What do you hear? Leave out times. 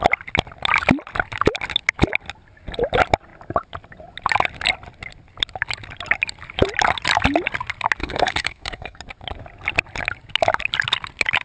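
Water gurgling and sloshing around a GoPro in its waterproof housing.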